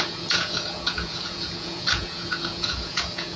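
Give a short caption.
Plastic screw cap being turned on a large plastic bottle: a series of irregular sharp plastic clicks.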